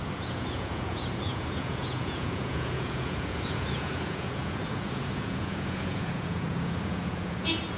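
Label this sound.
outdoor ambience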